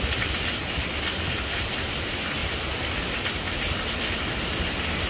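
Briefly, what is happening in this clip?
Steady rain falling, an even, unbroken hiss with no let-up and no single drops or thunder standing out.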